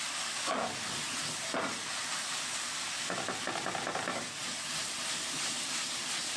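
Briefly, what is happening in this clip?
Fried rice sizzling steadily in a hot frying pan while a wooden spoon stirs it. A dozen or so short scrapes and knocks of the spoon against the pan stand out over the sizzle.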